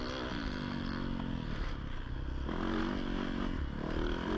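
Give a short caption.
Off-road racing motorcycle engine heard from on the bike, revs climbing and falling back over and over as the throttle is worked, with a few brief drops when the rider shuts off.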